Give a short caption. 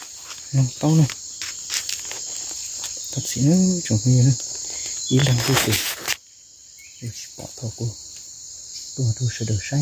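Steady high-pitched insect chorus.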